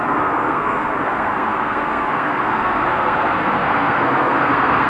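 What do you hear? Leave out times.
A full-size van approaching along a two-lane road, heard as a steady hiss of tyres and road noise that grows slightly louder as it nears.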